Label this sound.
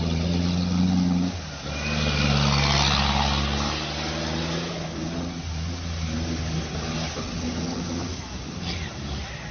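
vehicle engine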